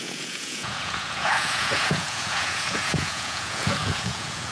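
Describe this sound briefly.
Chopped chili and garlic sizzling in hot oil in a clay pot, with a wooden spatula scraping and knocking against the pot as it stirs.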